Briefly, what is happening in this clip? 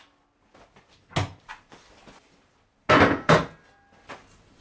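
Steel workshop handling: square steel tubing and sheet-steel parts clanking, knocking and scraping on a steel welding table.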